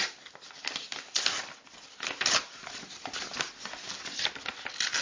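A paper mailing envelope being torn open by hand: a run of irregular ripping and crinkling paper sounds, with several louder tears.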